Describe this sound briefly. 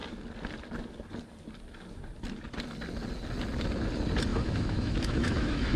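Mountain bike riding down a dirt flow trail: wind buffeting the camera's microphone, tyres rolling on dirt, and the bike clattering and rattling over bumps.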